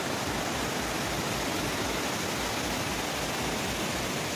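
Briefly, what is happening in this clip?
Waterfall and a fast, muddy stream rushing over boulders: a loud, steady rush of water.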